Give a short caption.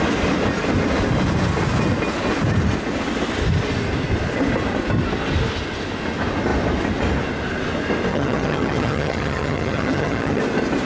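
Double-stack intermodal well cars rolling past, their wheels clattering steadily over the rail joints.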